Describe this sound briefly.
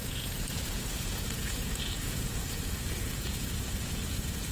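Steak sizzling on a grill grate over a wood fire: a steady frying hiss with a few scattered sharp clicks and crackles.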